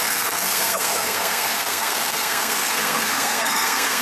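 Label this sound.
model train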